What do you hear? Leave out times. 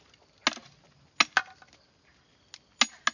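Steady chopping.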